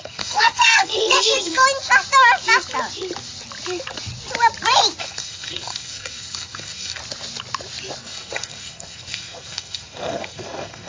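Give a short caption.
Hands squishing and patting wet sandy mud, many small irregular wet squelches and slaps, with a little water sloshing.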